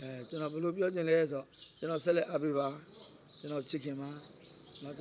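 A man talking in Burmese in three stretches, with birds chirping steadily in the background throughout.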